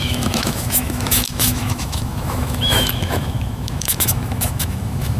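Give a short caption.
A dog at the camera: a few short, high squeaks with scattered clicks and knocks close to the microphone, over a steady low rumble.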